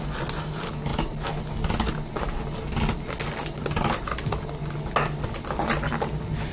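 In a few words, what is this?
scissors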